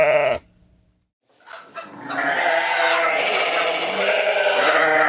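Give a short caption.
Sheep bleating.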